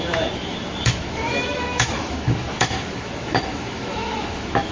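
Heavy butcher's knife chopping goat meat on a wooden stump block: about five sharp chops, roughly one a second, at an uneven pace, with voices murmuring in the background.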